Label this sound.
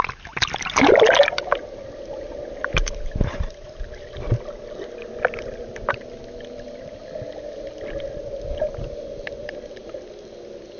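underwater ambience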